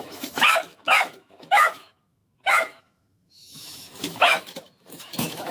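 A large dog barking in short, sharp barks, roughly one every half second. There is a brief pause a little after two and a half seconds in, and then the barks come closer together near the end.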